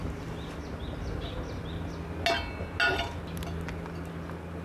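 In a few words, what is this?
cooking pan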